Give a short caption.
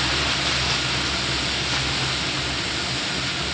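Shrimp and shellfish sizzling and steaming on a large hot griddle, a steady hiss that slowly fades.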